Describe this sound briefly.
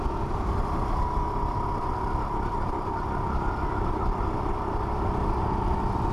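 Rental go-kart engine running hard under the driver.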